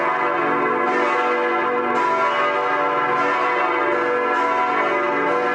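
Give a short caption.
Several church bells in a brick church tower ringing together, a continuous overlapping peal of strikes with long, humming tones.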